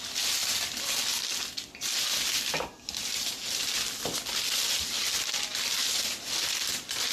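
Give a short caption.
Baking paper crinkling and rustling as a wooden rolling pin rolls dough back and forth between two sheets, in repeated strokes, with a few light knocks.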